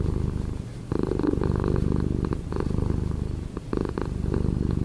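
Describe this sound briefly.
Mother cat purring steadily while nursing her newborn kittens.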